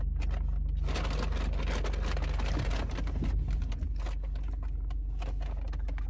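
Paper takeout bag crinkling and rustling as it is handled and a fry container is pulled out, with many quick crackles, over a steady low hum.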